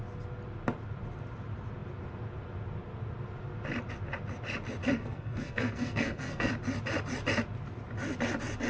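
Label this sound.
hacksaw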